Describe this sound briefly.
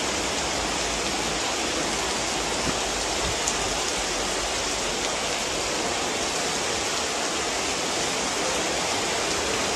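Heavy rain falling steadily, an even hiss with no distinct events.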